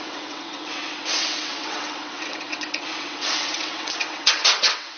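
Metal scraping and clicking of a hand-operated rivet-nut (Plusnut) installation tool as it is worked to set a nut in the plate, with short scrapes about every two seconds and a quick run of sharp metallic clicks a little after four seconds in.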